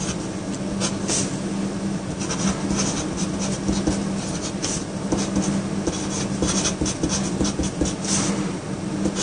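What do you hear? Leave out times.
Pencil writing on paper: faint scratching in short, irregular strokes as an equation is written out.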